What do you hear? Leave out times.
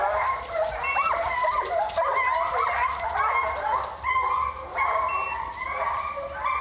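A pack of deer hounds screaming on a track, many dogs baying and yelping over one another.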